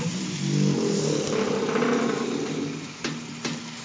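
Steel-drum barbecue lid being lifted open, with a drawn-out metallic tone as it swings and a couple of clunks a little after three seconds in. Under it, spit-roasting chickens sizzle over the charcoal.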